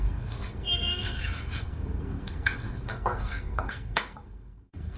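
Metal spoon scraping and knocking against a mixing bowl as whipped cream is stirred together with red food colour: a few irregular scrapes, with a light clink about a second in.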